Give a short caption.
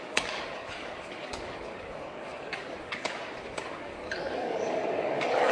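Badminton rally.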